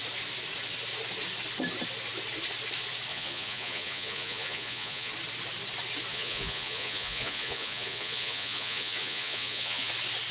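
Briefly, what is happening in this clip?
Marinated chicken fillets sizzling on an electric grill plate: a steady hiss that swells and eases a little. Now and then there are light clicks of metal tongs on the grill.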